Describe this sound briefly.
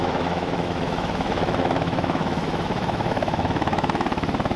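NH90 military helicopter, with its two Rolls-Royce Turbomeca RTM322 turboshaft engines, descending and hovering just above the ground to land: a loud, steady rotor and turbine noise with a thin high-pitched whine running under it.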